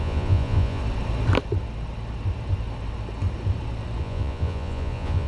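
A single sharp click about a second in, over a quiet low rumble.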